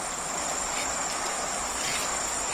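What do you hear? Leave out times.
A steady, high-pitched insect chorus over a soft background hiss.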